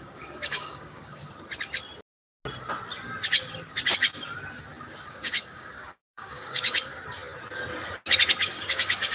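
Myna calling in short, sharp high chirps, mostly in pairs and small clusters, with a quicker run of chirps in the last third. The calls are broken by two brief silent gaps.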